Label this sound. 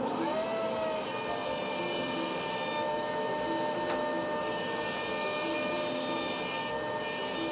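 table saw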